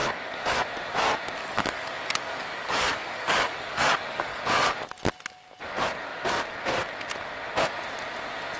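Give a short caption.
Drill press running steadily, its motor whine constant.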